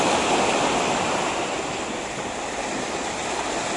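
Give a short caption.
A few light clicks and knocks.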